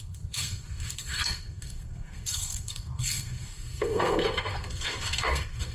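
Hand tools clinking and grating on the exhaust of a VW bay-window bus as it is worked loose for engine removal: several sharp metallic clinks about a second apart, with a longer grating stretch about three and a half seconds in.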